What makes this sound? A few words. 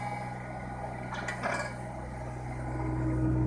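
excavator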